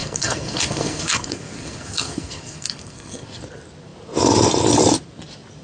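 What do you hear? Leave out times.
A person chewing food close to the microphone, with many small crunches and wet mouth clicks.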